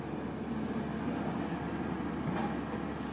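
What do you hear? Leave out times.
Caterpillar 320D hydraulic excavator's diesel engine running steadily under load, with its hydraulics working as the boom and bucket dig and lift soil.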